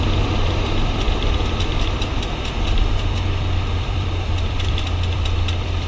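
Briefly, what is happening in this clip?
ATR 72-600's Pratt & Whitney PW127 turboprop engines and propellers droning steadily with a deep hum, heard from inside the cabin as the aircraft rolls along the runway after landing.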